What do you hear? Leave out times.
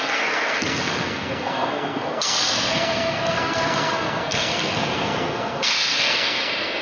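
Echoing sports-hall noise of players' voices and thuds.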